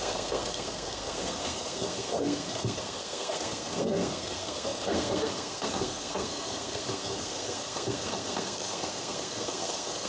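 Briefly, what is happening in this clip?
Steady sizzling hiss of chicken cooking down in a nearly dry pot, with soft scattered knocks and taps as cooked rice is spooned in layers over it.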